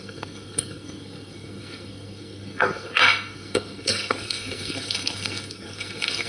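Metal wire whisk in a glass bowl of thick besan batter and sliced onion: two sharp clinks against the glass about two and a half seconds in, then steady stirring with quick light clicks and scraping.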